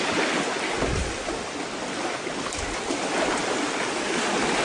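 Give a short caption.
Sea water rushing and splashing along a sailing yacht's hull under way, swelling and easing in surges, with wind gusting on the microphone and a few low thumps from it.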